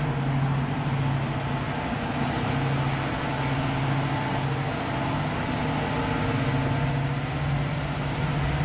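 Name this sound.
diesel locomotive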